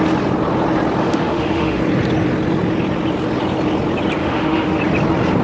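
Steady low drone of a heavy-lift cargo ship's engines as it moves slowly past, over wind and harbour water noise. A few faint high chirps come about four seconds in.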